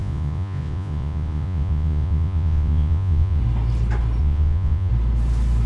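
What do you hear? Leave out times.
Kintetsu 80000 series 'Hinotori' electric train running, heard from inside the passenger cabin: a steady low rumble and hum that grows gradually louder, with a few faint clicks.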